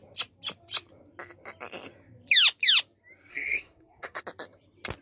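Male Indian ringneck parakeet making a run of short sharp clicks. About two and a half seconds in come two loud squawks that slide steeply down in pitch, then a short high whistle, before the clicking resumes.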